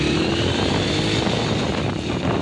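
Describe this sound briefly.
Ride-along on a Honda Wave–type underbone motorcycle in city traffic.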